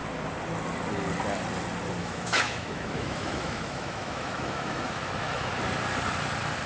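Diesel tour bus engine running as the bus passes and pulls away round a bend, over road and traffic noise, with a motorcycle following. A single sharp click about two and a half seconds in.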